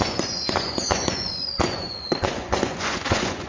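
Fireworks bursting overhead in rapid succession, a dense run of bangs and crackles. In the first half, several high whistles fall slowly in pitch and stop a little over halfway through.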